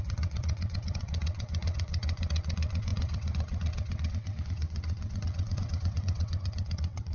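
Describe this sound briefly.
2005 Victory Kingpin's V-twin engine idling steadily with a fast, even pulsing.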